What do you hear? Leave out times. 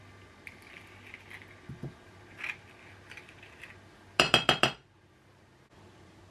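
A metal spoon clinking and scraping against a small ceramic bowl as avocado is scooped from its skin and mashed.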